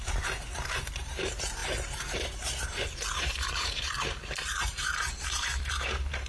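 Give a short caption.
Dry, crunchy freezer frost being crunched and scraped.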